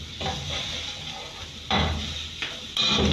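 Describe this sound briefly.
A metal spoon stirring and scraping diced vegetables in a stainless steel frying pan, over a steady sizzle of frying.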